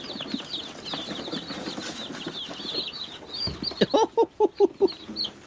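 A box of day-old Meat King broiler chicks cheeping constantly, many short falling high-pitched peeps overlapping. A little past three and a half seconds in, a quick run of about six louder, lower squeaks cuts across them.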